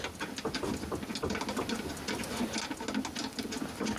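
Irregular scratchy clicks and scrapes of fingers working the cover fastener on an antique Fr Sauter SW30 timeswitch case, undoing the tamper-sealed cover.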